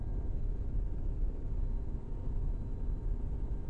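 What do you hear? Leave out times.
Steady loud rumble of a military transport aircraft's engines heard from inside the troop cabin in flight, with a faint steady whine above it.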